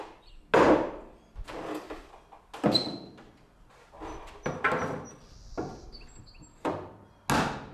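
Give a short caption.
A hammer nailing wooden slats to a wall.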